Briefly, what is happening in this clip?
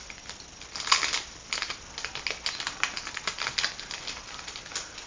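Clear plastic bag crinkling and rustling in the hands in short, irregular crackles.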